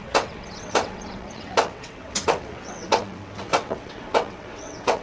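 A series of sharp knocks, about one every two-thirds of a second, over a steady low hum. A short high chirp repeats every second or two.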